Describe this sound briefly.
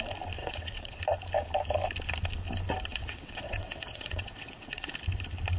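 Underwater sound picked up by a GoPro in its waterproof housing: a steady muffled water hiss and low rumble, sprinkled with faint clicks and crackles.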